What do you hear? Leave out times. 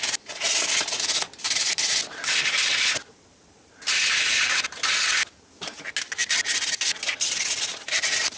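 Hand sanding of a small aluminum pendant piece on 400-grit silicon carbide sandpaper.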